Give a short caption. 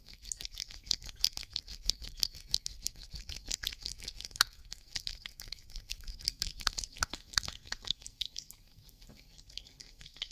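Hands rubbing together and brushing over the ears of a binaural microphone, right up against it: a dense, close crackling of skin friction made of fast small clicks.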